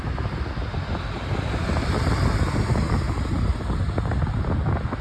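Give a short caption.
Wind buffeting the microphone from a moving car, over steady road and traffic noise.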